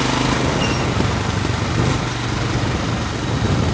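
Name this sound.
motorcycle engine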